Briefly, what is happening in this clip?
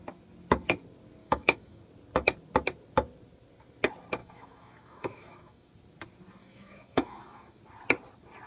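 A metal spoon stirring cream into pumpkin soup in a ceramic crock pot bowl, clinking against the bowl in irregular sharp ticks.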